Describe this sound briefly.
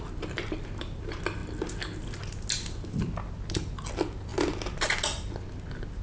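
Biting into and chewing crispy oven-cooked chicken wings.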